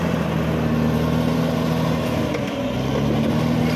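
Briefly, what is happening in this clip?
Caterpillar D6R XL bulldozer's diesel engine working under load while pushing rocky soil.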